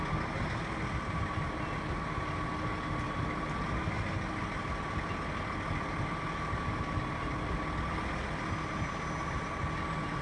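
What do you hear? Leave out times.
A heavy diesel engine idling steadily, with a steady high whine running over it that wavers slightly in pitch.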